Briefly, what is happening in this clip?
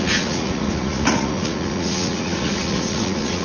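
Water running from a garden tap into a small sink, over a steady low hum.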